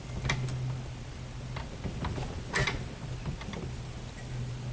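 Light metal clicks and clinks of auger parts and pins being handled, scattered and irregular, with one sharp click near the middle and another near the end, over a steady low hum.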